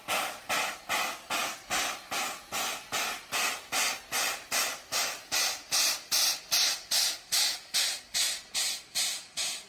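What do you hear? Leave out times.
Shay geared steam locomotive sounding two blasts of its chime steam whistle.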